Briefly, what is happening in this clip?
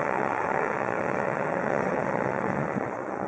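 Passenger train rolling slowly past behind an SJ Rc electric locomotive: a steady rumble of wheels on rails, with wind on the microphone.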